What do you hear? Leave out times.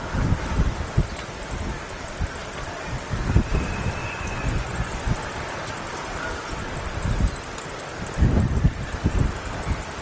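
Wind buffeting the microphone in irregular gusts, a rumbling that rises and falls throughout.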